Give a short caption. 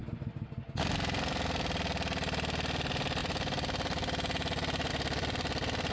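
Cordless impact wrench hammering as it tightens the tie-rod nut on a backhoe's front steering knuckle.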